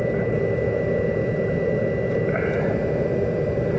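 Corvette's carbureted V8 idling steadily while its carburetor's fast idle is being set, with a thin steady high whine over the rumble.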